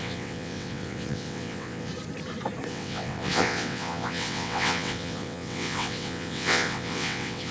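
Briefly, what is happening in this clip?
Water splashing and sloshing as a large fishing net is hauled by hand over the side of a boat.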